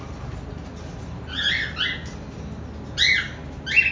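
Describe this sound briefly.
A flock of cockatiels giving short chirping whistles and squawks in quick clusters.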